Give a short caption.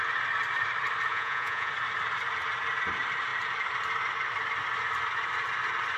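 Steady rolling noise of a long train of HO-scale model coal hopper cars running slowly over the layout track, with faint rapid clicking from the wheels. It grows slightly louder over the stretch.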